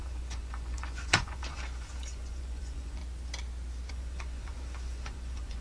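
Small, irregular plastic clicks and taps as resin laser cannons are worked onto the wing-tip tabs of a vintage Kenner X-wing toy, with one sharper click about a second in. A steady low hum runs underneath.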